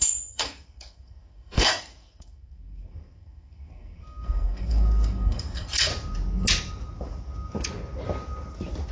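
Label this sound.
airsoft pistol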